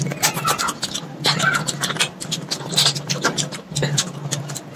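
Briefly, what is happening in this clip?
Close-miked eating sounds: wet, smacking mouth clicks of chewing a mouthful of rice, a quick irregular run of them. Fingers squish through the rice while mixing a handful.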